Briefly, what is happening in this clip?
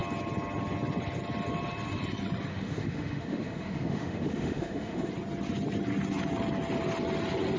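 A 5-horsepower outboard motor on an inflatable boat running at speed as the boat planes.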